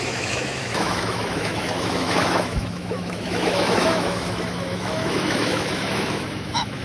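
Small lake waves washing in at the shoreline around waders, with wind on the microphone.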